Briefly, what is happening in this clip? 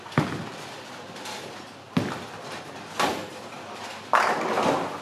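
Ten-pin bowling alley: a few sharp knocks of bowling balls.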